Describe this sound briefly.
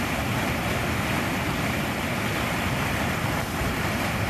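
Fast brown water rushing out of concrete culvert outlets and spilling over a sloped concrete weir into churning white water: a loud, steady rushing with no letup.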